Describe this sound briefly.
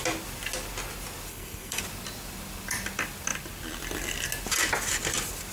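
Scattered light clicks and taps of a thin plastic model kit panel being handled and turned over on a cutting mat.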